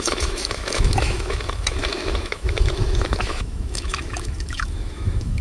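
Knife scraping and cutting a small perch, a run of sharp little clicks, then, after a change about halfway through, the fish being rinsed in shallow river water with light sloshing and dripping.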